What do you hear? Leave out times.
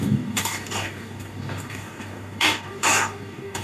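Metal spatula scraping and clinking against a metal kadai while turning fish pieces in curry, with a few sharper metal-on-metal knocks.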